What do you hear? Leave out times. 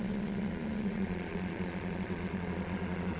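Caterpillar 420D backhoe loader's four-cylinder diesel engine running steadily while the hydraulics work the backhoe arm, the engine note dipping and rising slightly under load.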